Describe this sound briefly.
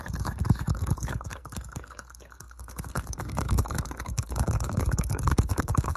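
Close-miked ASMR handling of a small white cup.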